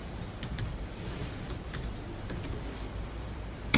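Laptop keyboard being typed on: scattered faint keystrokes, with one sharper click near the end.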